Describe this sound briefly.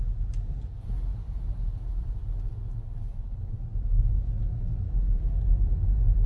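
Low, steady rumble of a car driving, heard from inside the cabin.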